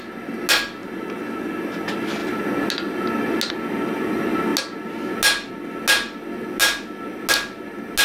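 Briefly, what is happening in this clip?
Hammer blows on a red-hot steel bar lying on an anvil. The blows come in runs.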